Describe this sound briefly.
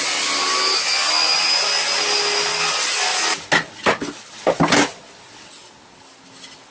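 Table saw motor running steadily.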